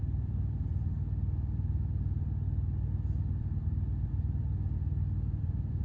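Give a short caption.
A steady low rumble like a running engine, unchanging throughout, with a few faint light ticks now and then.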